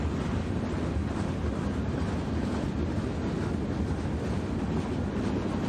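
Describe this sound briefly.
Union Pacific freight train rolling past, a steady rumble of cars and wheels on the rails that holds an even loudness throughout.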